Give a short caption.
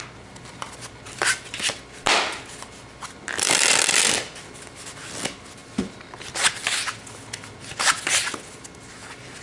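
A deck of Infinitas playing cards being handled in cardistry flourishes: scattered sharp card clicks and short rustles as packets are cut and fanned.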